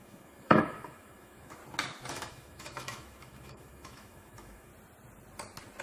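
A screwdriver set down on a tabletop with one sharp clack, followed by bursts of light clicking and rattling as metal and plastic parts at the end of a copier fuser unit are handled.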